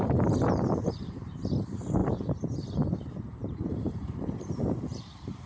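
Irregular low rumbling noise on a phone's microphone, loudest in the first second and then continuing more quietly.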